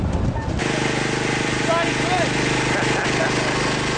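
Outdoor background noise, then, after a cut about a second in, a small engine running at a steady idle, a constant low hum with faint voices over it.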